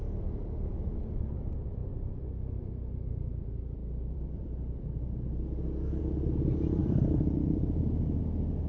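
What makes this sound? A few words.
vehicle engine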